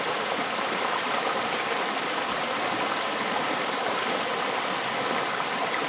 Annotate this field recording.
The sound of the river, Zoom H2n MS+XY +Spatial audio